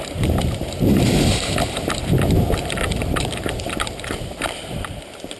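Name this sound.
footsteps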